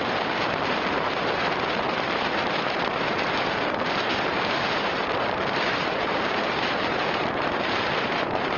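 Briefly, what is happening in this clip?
Steady rush of wind and motor noise picked up by a GoPro riding on an X8 flying wing in flight.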